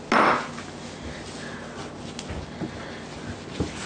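A spatula mixing wheat flour dough in a bowl: one sharp knock against the bowl about a third of a second in, then faint scattered taps and scrapes.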